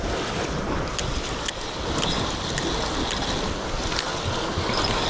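Spinning fishing reel being handled and cranked, giving scattered sharp clicks over a steady low rumble on the microphone.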